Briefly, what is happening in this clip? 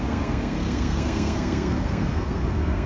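Steady low rumble of a four-engine Airbus A340-313 jet airliner (CFM56 turbofans) climbing out after takeoff.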